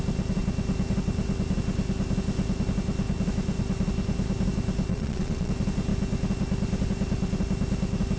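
Blank videotape playing after the recording ends: a steady low buzz with a rapid, even pulsing and faint steady hum tones over it.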